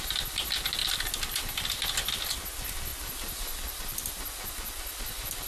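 Typing on a computer keyboard: a quick run of keystrokes for about three seconds, then a few isolated clicks, over a steady low hum.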